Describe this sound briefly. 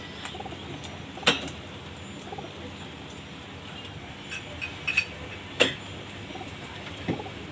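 Caged pigeons cooing faintly, with about a dozen short sharp clicks scattered throughout, some in quick pairs; the clicks are the loudest sounds.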